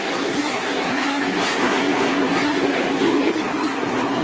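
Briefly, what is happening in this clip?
A pack of dirt-track racing trucks running at speed around the oval, their engines overlapping in a loud, steady drone whose pitches waver as the trucks go through the turns and down the straights.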